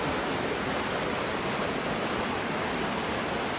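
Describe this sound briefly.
Waterfall pouring over rocks into a pool: a loud, steady rushing of water.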